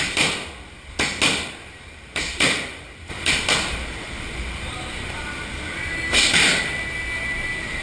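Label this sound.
punches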